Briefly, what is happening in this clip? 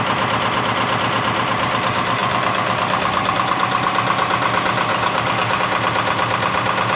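Devson DHS-series 16-ton high-speed power press running continuously, its ram stamping metal strip fed into the die: a loud, rapid, even train of punching strokes.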